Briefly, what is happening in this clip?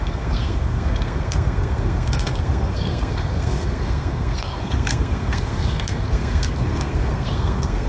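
A cat chewing and crunching its food, a scatter of small clicks over a steady low rumble.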